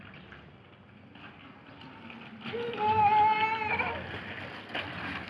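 A child's voice giving one long, high-pitched call lasting just over a second, about two and a half seconds in, over low background noise with a few light clicks.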